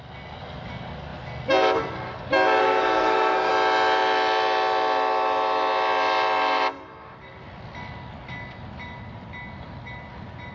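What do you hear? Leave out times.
Centercab diesel locomotive's air horn sounding the grade-crossing signal: two long blasts, a short one and a final long one. The locomotive runs with a steady rumble before and after the horn.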